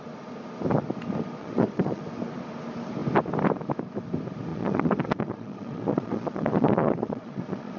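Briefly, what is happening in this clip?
A steady engine drone at the scene of a truck fire being hosed down.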